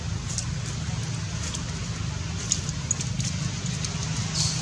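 Outdoor ambience: a steady low rumble with scattered short crackles and ticks.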